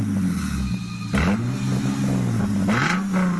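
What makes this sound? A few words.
car exhaust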